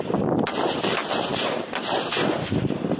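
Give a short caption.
Small-arms rifle fire on a live-fire range: a string of sharp, irregularly spaced shots with echoes trailing after them, some louder and some fainter.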